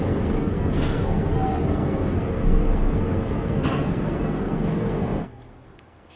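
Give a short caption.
Lift car running.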